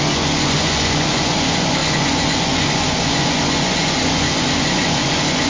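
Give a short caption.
Pneumatic rock drill on a support stand drilling into a rock face, running loud and steady without a break.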